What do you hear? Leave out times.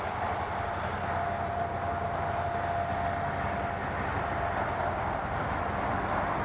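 Diesel-hauled freight train passing.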